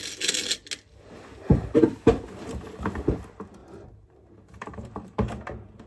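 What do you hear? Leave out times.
Picture frames being handled against a wall.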